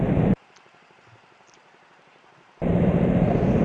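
Go-kart engine running steadily. The sound cuts out abruptly about half a second in, leaving only faint hiss for about two seconds, then comes back just as suddenly.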